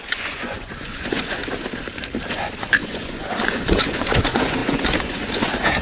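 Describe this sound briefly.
Electric mountain bike riding fast down a leaf-covered forest dirt trail: tyres on dirt and leaves, with frequent rattling and clattering knocks from the bike over bumps and roots. A constant low rumble of wind noise on the microphone runs underneath.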